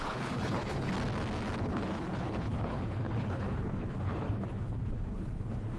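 Jet aircraft roar, a dense rushing noise over a low rumble. The higher part fades from about four seconds in, as if the plane is passing and going away, and the low rumble carries on.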